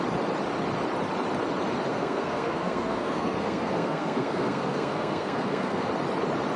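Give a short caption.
Steady hiss of heavy rain falling, even and unbroken.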